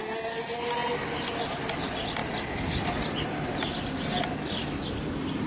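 Kunray 3000-watt 72-volt brushless motor of an electric go-kart whining as the kart accelerates, its pitch rising and levelling off, then fading about a second in as the kart moves away, leaving tyre noise on pavement with scattered light ticks.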